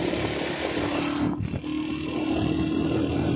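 Motorcycle running steadily on the move, a steady engine hum under a rush of wind and road noise; the rush briefly drops out just before the halfway point.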